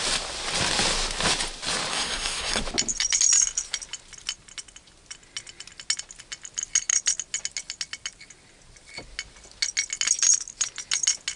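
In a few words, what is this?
sleeping bag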